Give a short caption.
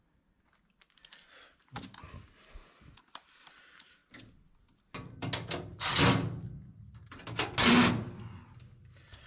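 Tools and metal parts being handled inside a furnace cabinet: scattered clicks, knocks and rubbing.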